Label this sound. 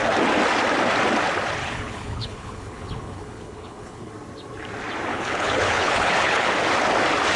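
ocean waves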